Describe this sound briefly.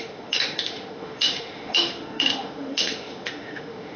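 A metal spoon clinking against a small glass bowl as thick ketchup is scraped and knocked out of it. About a dozen sharp clinks come at an uneven pace.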